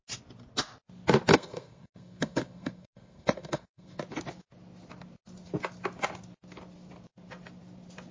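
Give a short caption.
Food being set by hand into clear plastic fridge bins and a glass storage container: a string of light knocks and clicks with short plastic rustles in between, and a faint steady low hum underneath.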